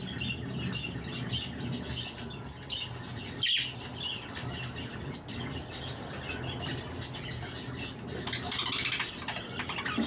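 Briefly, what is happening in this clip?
Pet budgerigars chattering and warbling with a continuous fast twitter and clicks.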